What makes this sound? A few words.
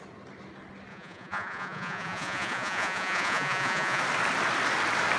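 applause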